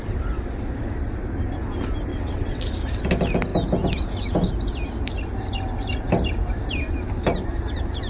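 Small birds chirping in quick, high, sliding notes, many overlapping, over a steady low rumble, with a few sharp clicks.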